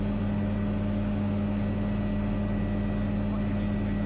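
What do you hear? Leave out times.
Helicopter's turbine engine and rotor running steadily, heard from inside the cockpit: an even low drone with a constant high whine over it.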